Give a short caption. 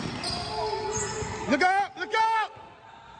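A basketball game in a gymnasium: a ball bouncing on the court amid players' and spectators' voices, all echoing in the hall.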